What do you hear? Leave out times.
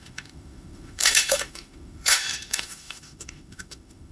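A plastic toy foam-rocket launcher being handled and loaded: a series of sharp plastic clicks and knocks at irregular intervals, with a few short stretches of scraping and rustling.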